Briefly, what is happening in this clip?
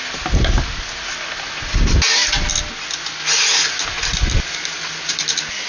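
Hand handling of plywood parts and wing nuts.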